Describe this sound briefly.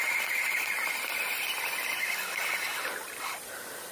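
Spinning reel being cranked, retrieving a hooked perch.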